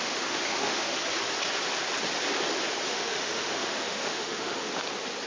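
Steady rush of a waterfall's falling water, with a couple of faint clicks.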